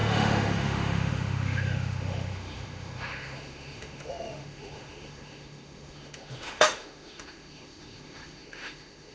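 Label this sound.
bamboo spear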